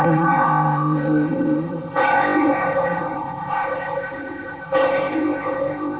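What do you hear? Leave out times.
Church bell tolling, about five strokes at uneven intervals. Each stroke rings on with a slow decay into the next, over a steady low hum.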